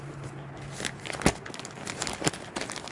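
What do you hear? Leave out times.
Clear plastic packaging on packed clothing suits crinkling and crackling as it is handled, with a few sharp clicks.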